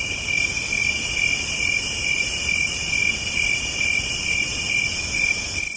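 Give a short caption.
Crickets and other insects chirping in an evening chorus: one steady, evenly pulsed chirping, over a higher buzzing in repeated phrases, with a few brief louder high chirps.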